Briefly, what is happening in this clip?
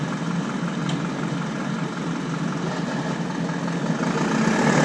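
Bus engine and cabin noise heard from inside a route bus, steady for most of the time.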